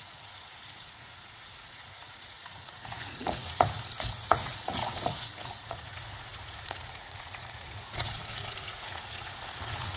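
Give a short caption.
Curry leaves, whole spices and small onions frying in hot oil in a nonstick pan, stirred with a wooden spatula.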